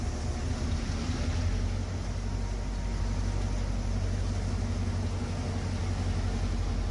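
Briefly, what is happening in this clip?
G8 diesel locomotive's engine running as it moves its train off along the platform.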